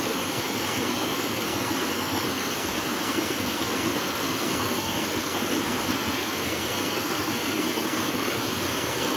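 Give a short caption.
Small river waterfall rushing steadily into a rocky pool, a continuous even roar of falling water with no breaks.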